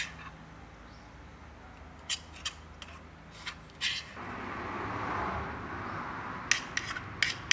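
Sharp clicks and snips of small cooking tools being handled, some in quick pairs and a cluster of them near the end, with a soft hiss coming in about four seconds in.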